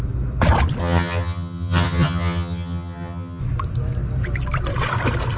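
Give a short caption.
Water splashing and sloshing as fish scraps are swished by hand at the surface and fish swirl up at the bait.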